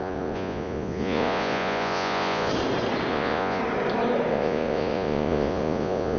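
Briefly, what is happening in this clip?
Table tennis rallies: the plastic ball clicking off the rackets and the table again and again, over voices and crowd noise echoing in a large sports hall.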